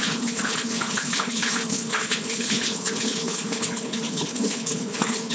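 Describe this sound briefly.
Water pouring steadily from a bare shower arm with the showerhead removed, splashing onto the shower floor.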